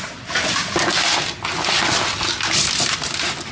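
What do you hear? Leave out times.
A metal spoon clinking and scraping against a metal bowl and sprinkling seasoning and salt over fish in a plastic basin, in scattered short strokes. Later, a denser run of rubbing as hands work the marinade into the fish.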